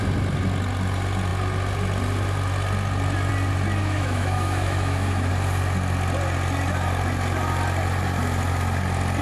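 Massey Ferguson tractor's diesel engine running steadily under load while pulling a tillage implement through stubble, with a constant low drone.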